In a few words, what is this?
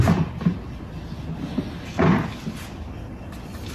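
spray can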